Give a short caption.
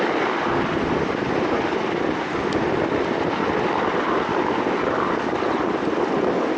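A steady low engine hum with wind rushing on the microphone.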